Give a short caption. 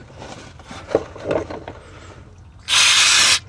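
Used engine oil trickling in a thin stream from the drained oil pan of a Mercedes M273 V8 into a drain pan.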